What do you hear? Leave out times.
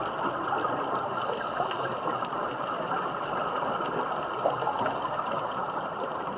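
Underwater ambience: a steady, dense crackling hiss of water noise, with the bubbling of scuba divers' exhaled air.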